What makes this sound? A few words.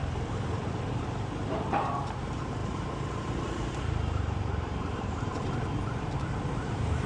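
street traffic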